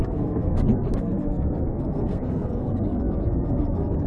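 Steady low rumble of wind on the camera microphone, with a few light clicks about a second in.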